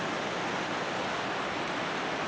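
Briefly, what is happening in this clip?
Steady rush of whitewater on the Grande Ronde River, running high near flood stage.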